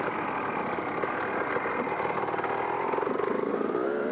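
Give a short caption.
Enduro dirt bike engine heard from the rider's own machine, revving up and down as it is ridden along a dirt track.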